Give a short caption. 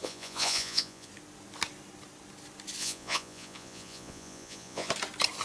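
Cardboard box inserts and paper booklets being handled: scattered light taps and short rustles, over a faint steady hum.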